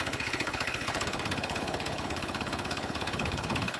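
Portable bandsaw mill's small petrol engine running, with a rapid, even firing rhythm.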